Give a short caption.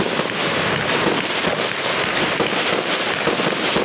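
Professional aerial fireworks shells bursting in a rapid, continuous barrage: a dense stream of loud bangs with no let-up.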